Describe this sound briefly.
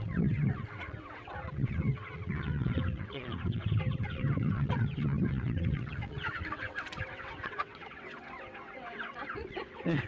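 A large flock of village chickens clucking and chirping continuously as they crowd in to be fed, with recurring low rumbles underneath.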